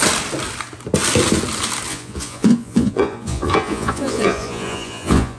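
Plastic packaging crinkling and rustling, then a run of light knocks and clacks as cookware pieces and a spatula are handled.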